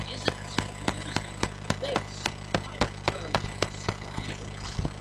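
A finger tapping a small microphone over and over, about three to four sharp taps a second, to test whether it is picking up sound. A steady low electrical hum runs underneath.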